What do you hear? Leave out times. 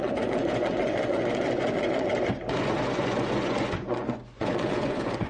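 Pfaff Tiptronic 6232 electric sewing machine stitching fabric at a steady speed, stopping briefly a few times and starting again.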